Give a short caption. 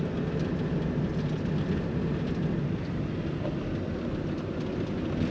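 Steady road and engine noise heard from inside a moving vehicle's cab at highway speed.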